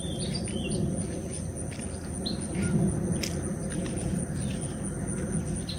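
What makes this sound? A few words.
bird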